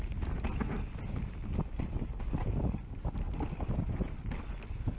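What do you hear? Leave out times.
Mountain bike descending a rough, frosty dirt trail.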